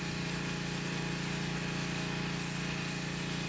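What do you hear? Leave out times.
Steady machine hum, even in pitch and level throughout, from a running motor or engine; no separate pouring or splashing stands out from it.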